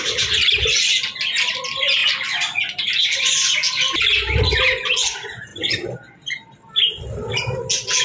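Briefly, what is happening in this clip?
A colony of budgerigars chattering and chirping in a dense, continuous warble.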